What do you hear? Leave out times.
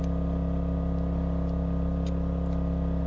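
A steady low hum with faint, scattered small clicks and taps.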